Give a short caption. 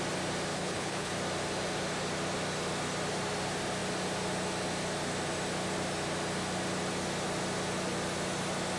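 Wood-Mizer LT40 portable band sawmill running steadily, its engine and moving band blade making a loud, even noise over a steady hum.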